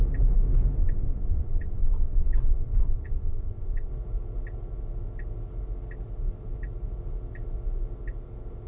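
Tesla Model Y's turn-signal indicator ticking steadily, about one and a half ticks a second, over low road rumble in the cabin that eases off as the car slows.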